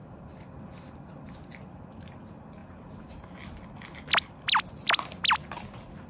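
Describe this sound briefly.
Shiba Inu eating meat and rice from its bowl: steady chewing and biting with many small clicks.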